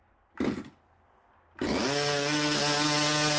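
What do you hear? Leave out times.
Stinger 15cc two-stroke gasoline RC airplane engine being hand-started: short bursts as the propeller is flipped.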